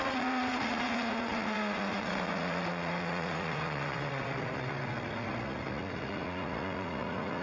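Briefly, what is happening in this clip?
Sport motorcycle engine and exhaust under way, heard from the bike: the revs climb and drop sharply with gear changes.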